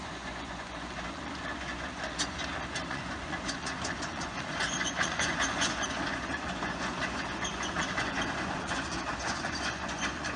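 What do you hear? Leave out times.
Liebherr R924 crawler excavator's diesel engine running steadily as the machine slews and works its arm.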